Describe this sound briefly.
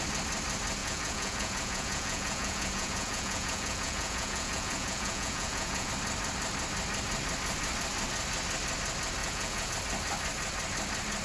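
Diesel engine of a Hyundai 220LC-9S hydraulic excavator running steadily while it digs and loads sand.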